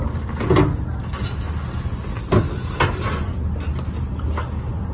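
Handling knocks and rattles from the air conditioner condenser's removed top panel as it is flipped back over: a few separate clunks, the sharpest about three seconds in, over a low steady hum.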